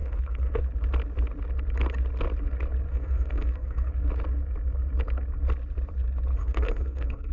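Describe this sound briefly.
Mountain bike riding over a rough dirt singletrack: a constant heavy rumble of wind on the microphone, with frequent knocks and rattles of the bike over bumps and roots.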